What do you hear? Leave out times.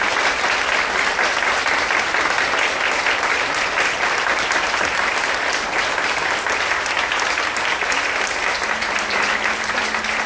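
Audience applauding.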